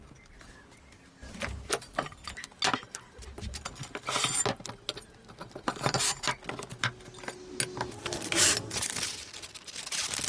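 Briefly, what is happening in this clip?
Workshop handling sounds: irregular metal clinks and knocks as microwave-oven transformer cores are set into a steel box.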